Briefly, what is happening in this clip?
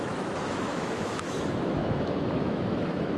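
Steady rush of a flowing river with rain falling on the water, with a few faint ticks on top.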